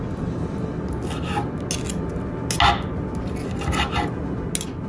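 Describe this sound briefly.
Knife sawing through cooked steak on a wooden cutting board, with a fork holding the meat.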